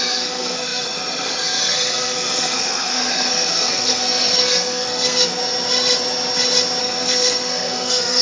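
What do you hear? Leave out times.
CNC router spindle running while its bit mills a foam sculpture, a steady whine of several tones over a hiss of cutting.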